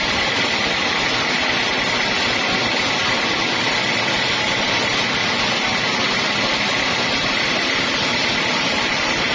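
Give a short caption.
Horizontal band sawmill running and sawing lengthwise through a hardwood acacia log: a steady, even cutting noise with a constant high-pitched tone.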